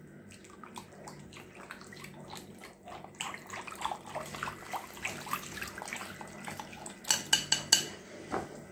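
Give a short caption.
A fork whisking liquid in a ceramic bowl: quick, irregular clicks of metal against the bowl.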